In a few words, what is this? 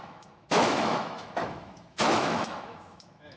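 pistol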